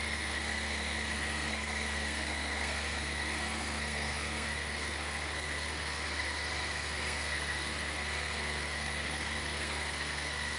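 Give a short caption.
Large band sawmill running steadily: a deep, even motor hum with a thin, steady whine above it.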